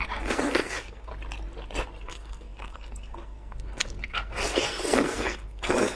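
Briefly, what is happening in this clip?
Close-miked eating sounds: a person biting into and chewing a large chili-dressed lamb rack, in irregular bursts of bites and wet chewing. A steady low hum runs underneath.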